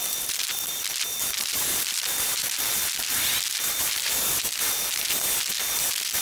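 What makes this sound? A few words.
hand tool on metal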